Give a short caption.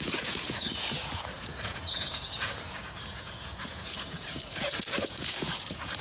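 Dogs running and playing on grass.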